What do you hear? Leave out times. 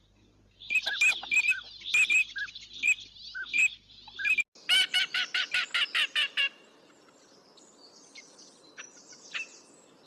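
Eurasian teal calling, from several recordings joined together.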